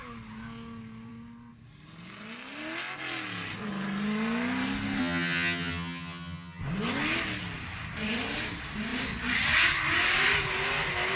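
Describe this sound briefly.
Drift cars on a track: the engines rev hard, rising and falling over and over as the cars slide, while the tyres screech.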